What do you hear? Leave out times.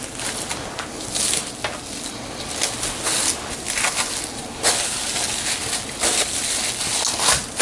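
Plastic cling wrap being pulled, torn and crinkled around pie dough: faint, irregular crinkling and rustling in many short bursts.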